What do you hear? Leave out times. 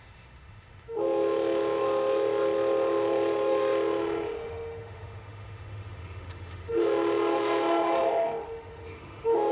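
Amtrak Genesis diesel locomotive sounding its multi-note air horn for a grade crossing as it approaches: a long blast, a shorter one.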